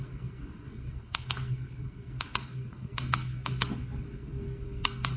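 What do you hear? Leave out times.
Keys on a Nokia 800 Tough's rubberised keypad clicking under a thumb, in single presses and quick runs of two or three, over a steady low hum. Later the clicks stop and there is a soft rustle of the phone being handled and turned over.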